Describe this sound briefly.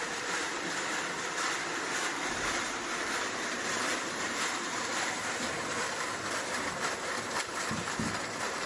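Hand-turned gelato makers: metal canisters spun inside steel tubs packed with crushed ice, a steady crunching and rattling of ice against metal as the gelato mix freezes.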